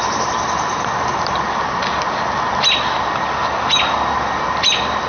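A small bird chirping repeatedly: short, sharp calls that drop in pitch, about one a second, over a steady background hiss.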